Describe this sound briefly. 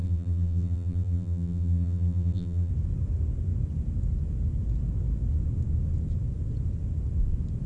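Steady low outdoor rumble.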